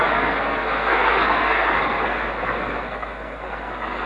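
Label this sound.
ocean waves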